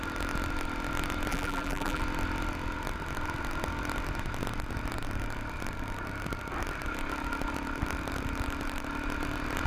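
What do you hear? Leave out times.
Dual-sport motorcycle engine running under way on a gravel dirt road, its note easing and picking up again a few times with the throttle.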